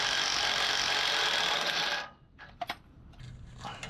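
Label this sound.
impact wrench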